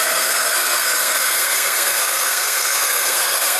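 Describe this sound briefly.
Handheld craft heat gun running steadily, its fan blowing hot air to dry fresh paint, with a faint steady hum under the rush of air.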